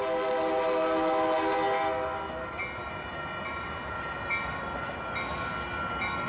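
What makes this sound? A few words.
train horn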